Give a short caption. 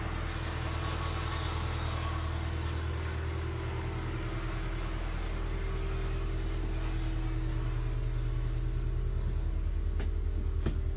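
A stationary New Routemaster double-decker bus with a diesel-electric hybrid drivetrain, idling with a steady low hum.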